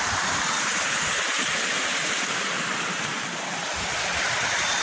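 Steady rush of a forest stream running into a rocky pool, with an uneven low rumble on the microphone underneath.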